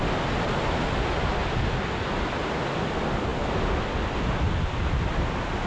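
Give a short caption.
Ocean surf crashing into a rocky canyon.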